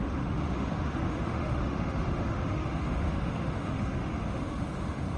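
Wind rumbling on the microphone: a steady, flickering low rumble of outdoor noise.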